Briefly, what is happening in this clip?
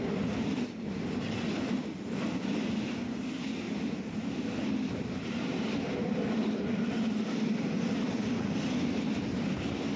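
Freight train wagons carrying containers and lorry trailers rolling past close by: a steady, loud rumble of steel wheels on rail, with a few sharp clicks from the wheels.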